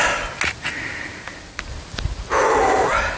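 A man breathing hard: two long, breathy exhales about two and a half seconds apart, the second the louder, with a few soft clicks between.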